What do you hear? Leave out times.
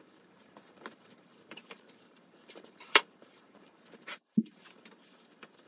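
Broom bristles sweeping a hard floor: light, scratchy strokes and ticks with a few sharper taps.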